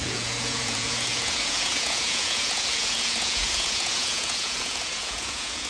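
HO scale model passenger train's metal wheels rolling over the rails as its cars pass close by: a steady hiss that swells and then eases off near the end. A low hum stops about one and a half seconds in.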